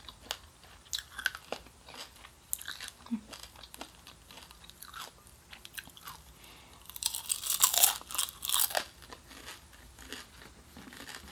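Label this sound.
chewing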